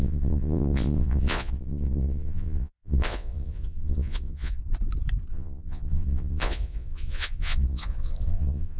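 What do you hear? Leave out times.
Gunfire: roughly thirty loud, sharp shots at irregular intervals, sometimes two or three in quick succession, over a steady low rumble.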